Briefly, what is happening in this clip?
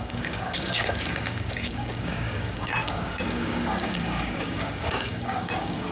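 Close-up eating sounds: chewing with scattered sharp clicks and lip smacks as food is eaten by hand from a plate.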